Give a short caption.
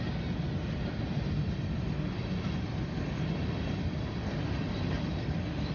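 Freight train's covered hopper cars rolling past close by: a steady rumble of steel wheels on rail, with scattered clicks as the wheels cross rail joints.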